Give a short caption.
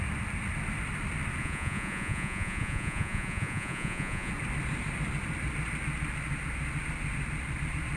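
Diesel engine of an SM30 diesel-electric shunting locomotive running steadily as the locomotive moves with its tank wagons, growing louder as it draws near.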